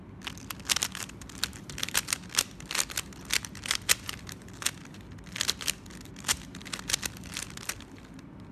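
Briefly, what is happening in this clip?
Plastic 3x3 puzzle cube turned rapidly by hand: bursts of fast clicking layer turns broken by short pauses.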